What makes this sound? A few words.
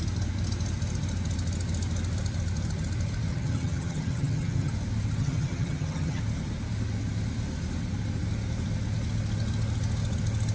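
truck engine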